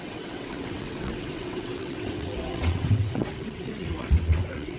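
Interior running sound of a TrolZa-62052.02 trolleybus: a steady electric hum with a high hiss over the middle of it. Two heavy low thumps come about three seconds in and again a second or so later.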